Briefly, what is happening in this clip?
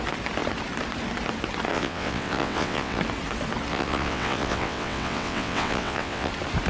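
Steady rain falling through forest trees onto a wet walkway: a dense patter of drops with occasional louder single drips.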